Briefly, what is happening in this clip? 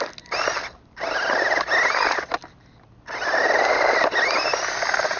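The small electric drive motor and gearbox of a 1/24-scale GP Toys S609 RC 4x4 whining in three bursts of throttle. The pitch rises and falls in each burst as the truck crawls over loose dirt.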